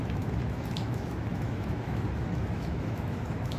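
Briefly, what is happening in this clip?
Steady rain falling, with a few faint drip ticks over a low steady rumble.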